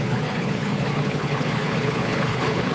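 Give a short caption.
Type 90 main battle tank driving past, its 10-cylinder two-stroke diesel engine running steadily, the sound heaviest in the low range.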